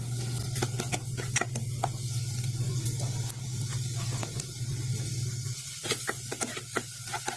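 Butter, garlic and onion sizzling in a pot on low heat, with a spatula scraping and clicking against the pot as the mix is stirred. A low steady hum underneath stops about five and a half seconds in.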